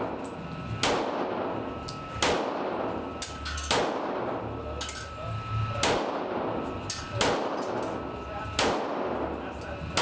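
A .40-calibre Glock pistol fired in slow, evenly paced single shots, about eight of them roughly one and a half seconds apart, each shot echoing in the enclosed range.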